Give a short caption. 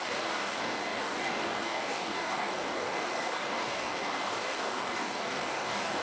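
Ship's engine room machinery running: a loud, steady roar with a constant high whine on top.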